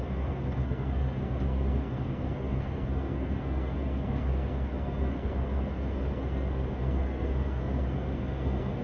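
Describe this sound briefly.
Cabin sound of a Dash 8 turboprop airliner taxiing on the runway.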